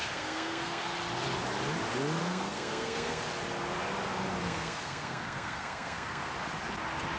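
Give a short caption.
Vehicle engines revving up and falling back again and again while a car stuck in slushy snow is towed and pushed.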